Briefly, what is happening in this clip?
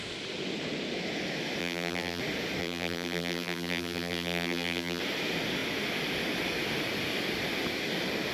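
Waterfall and stream water rushing in a steady roar.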